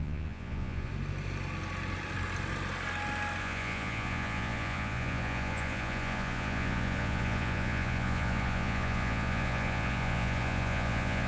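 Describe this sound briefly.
Compact tractor engine running steadily as the tractor drives up on pallet forks and lifts a loaded pallet.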